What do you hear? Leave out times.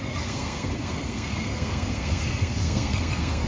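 Double-stack intermodal freight cars rolling past on the rails: a steady low rumble of wheels on track.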